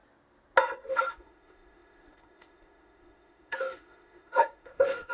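A spoon clinking against a pot while food is spooned out for a lasagna layer: two knocks about a second in, then a quicker run of four near the end, each with a short ring.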